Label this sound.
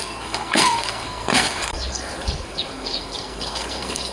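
chopping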